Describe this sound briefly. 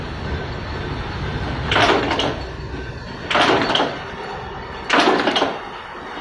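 Automatic riveting machine running with a steady hum and a thin whine, with light ticks.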